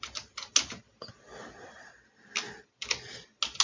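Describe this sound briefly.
Typing on a computer keyboard: a faint, irregular run of keystrokes in short clusters with brief pauses between them.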